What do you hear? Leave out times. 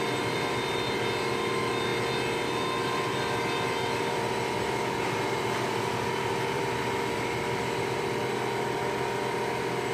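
Océ Arizona flatbed printer running as its print carriage travels over the bed: a steady mechanical whirr with several steady whining tones.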